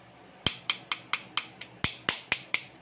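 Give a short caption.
Kitchen knife chopping raw chicken on a plastic cutting board.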